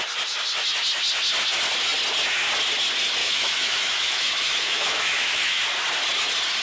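BLO Blowair RS car dryer blowing air out through its hose and nozzle onto the car's front grille: a steady rushing hiss that builds over the first second, then holds even.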